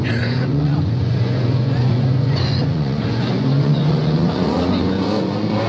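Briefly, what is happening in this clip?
Demolition derby cars' engines revving hard.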